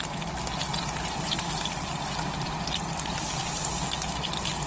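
Food chunks sizzling in a hot frying pan, a steady hiss scattered with many small crackles and pops.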